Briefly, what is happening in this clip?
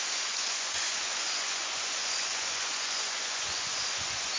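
Forest ambience: a steady high insect drone.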